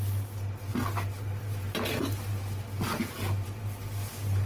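A metal spoon scrapes and knocks against the inside of a metal cooking pot as thick, fully cooked chana dal halwa is stirred. There are four strokes about a second apart, over a steady low hum.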